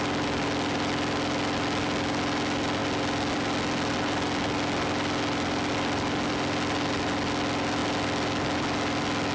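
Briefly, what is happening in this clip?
A loud, steady engine drone with an unchanging hum, no breaks or changes.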